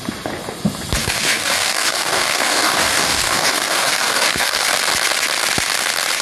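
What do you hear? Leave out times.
Ground fountain firework spraying sparks: a hiss with scattered crackling pops.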